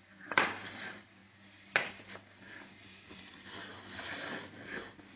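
Removed shock absorbers and a rubber strut top mount being handled and set down on a tiled floor: two sharp metal knocks, about half a second and one and a half seconds in, then lighter clattering.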